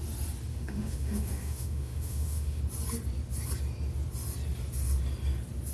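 A comb pulled through hair close to the microphone: a run of short scratchy strokes, about one or two a second, over a steady low hum.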